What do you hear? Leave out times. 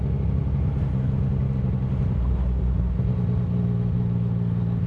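Loud Yamaha Tracer 900 GT 847 cc inline-three engine running through a titanium Akrapovic exhaust while riding.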